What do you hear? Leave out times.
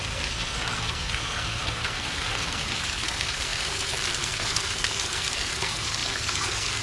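Small stream of water trickling and splashing down a short rocky step in a steady run.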